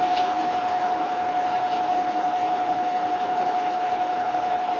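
A steady, unchanging single-pitched whine over a faint even hiss, with a couple of faint clicks about half a second and two seconds in.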